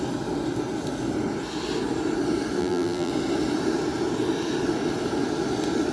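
A steady low rumbling noise, like a vehicle running or wind, with no distinct tones.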